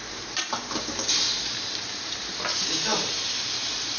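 Cut vegetables tipped from a steel plate into an aluminium pot, knocking and clattering against the metal: a sharp knock about half a second in, then a rattling rush of pieces sliding in and a second clatter around three seconds.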